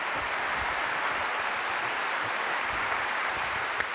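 Audience applauding steadily in a large hall, welcoming an introduced guest.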